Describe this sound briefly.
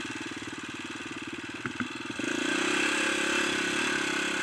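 Kawasaki dirt bike's engine running while riding, holding a fairly steady pitch.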